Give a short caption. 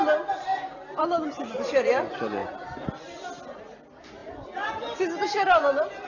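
Several voices talking over one another in Turkish.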